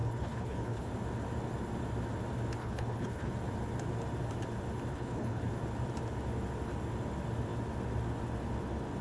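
1931 Frigidaire refrigerator's belt-driven condensing unit running with a steady motor-and-compressor hum, while the cold control is held in a colder position to keep it running on a barely charged system. A few faint ticks of the control mechanism being handled come through about three to six seconds in.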